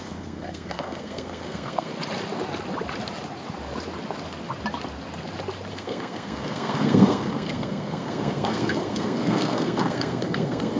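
A large hardwood bonfire catching from a torch: faint scattered crackles over a low hiss, a brief swell a little past halfway, then a soft steady rush of flames that grows slightly as the fire takes hold.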